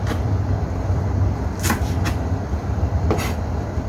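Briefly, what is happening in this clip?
Chef's knife chopping onion on a wooden cutting board.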